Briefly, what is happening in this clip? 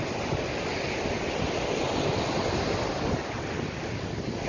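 Small ocean waves breaking and washing up the beach.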